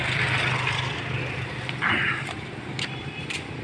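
Outdoor traffic noise: a steady low hum under a hiss that swells and fades twice, with a few light clicks near the end.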